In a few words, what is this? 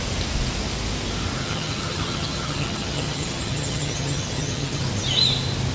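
outdoor ambience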